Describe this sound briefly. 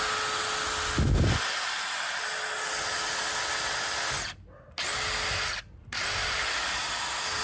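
DeWalt DCF809 20V brushless impact driver spinning free with no screw to drive, giving a steady motor whine.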